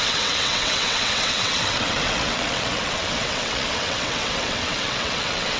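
Steady rush of water pouring over a small waterfall swollen with muddy runoff after rain.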